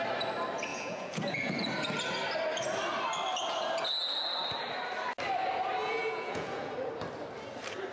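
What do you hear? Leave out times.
Spectators yelling and cheering in a gym during a high school basketball game, with the ball bouncing on the hardwood court and short high squeaks from sneakers.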